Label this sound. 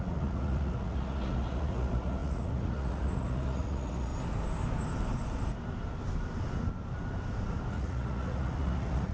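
vehicle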